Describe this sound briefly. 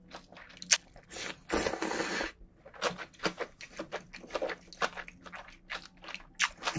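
A man eating naengmyeon noodles close to a microphone: wet chewing and lip smacks throughout.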